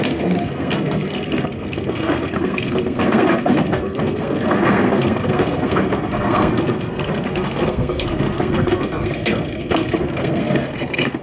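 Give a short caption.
Hard plastic wheels of a child's foot-powered ride-on toy car rolling and rattling over concrete, with scattered clicks and knocks.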